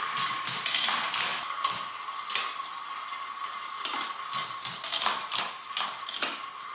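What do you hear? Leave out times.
Marbles rolling and clattering through a plastic marble-run track, many quick irregular clicks with a steady whirring hum beneath.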